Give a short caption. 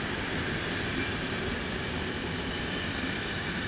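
Passenger coaches of an express train rolling past on the rails, a steady wheel-and-rail noise that eases slightly as the last coach goes by.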